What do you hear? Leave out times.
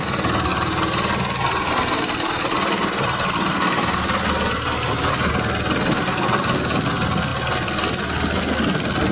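A boat's engine running steadily under way.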